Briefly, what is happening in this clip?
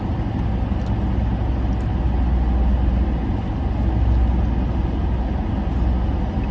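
Steady hum and airflow of a car's air conditioning with the engine idling, heard inside the cabin.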